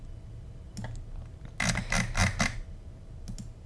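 Light clicks from computer controls over a faint steady hum: two about a second in, a quick run of four near the middle, and a few more near the end.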